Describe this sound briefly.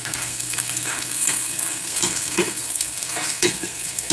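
Dried salted herring (tuyo) sizzling in hot oil in a frying pan: a steady frying hiss dotted with many sharp pops and clicks, while metal tongs turn the fish.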